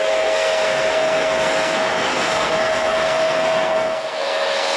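Narrow-gauge steam locomotive venting a large jet of steam: a loud steady hiss with a steady high whistling tone running through it.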